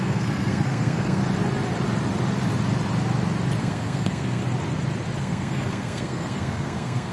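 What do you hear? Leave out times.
Steady road traffic, mostly motorcycles, passing close by, with a continuous drone of engines.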